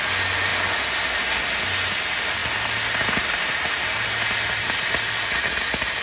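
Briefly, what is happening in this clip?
Oxy-acetylene cutting torch with its cutting oxygen on: a loud, steady hiss as the jet burns through steel plate.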